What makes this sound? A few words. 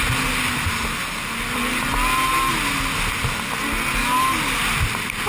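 snowmobile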